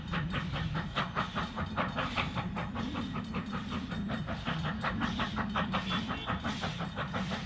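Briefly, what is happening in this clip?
NZR Ww class 4-6-4T tank steam locomotive running, its exhaust beating in a steady rhythm over a hiss of steam.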